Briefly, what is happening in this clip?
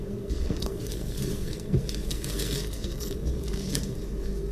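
Thick clear plastic cover film on a diamond-painting canvas crinkling and rustling as hands rub it and press it flat.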